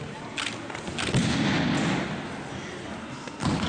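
Bodies landing on a foam gym mat during aikido throws and breakfalls. A loud thud with a hall echo comes about a second in, and a second thud comes shortly before the end.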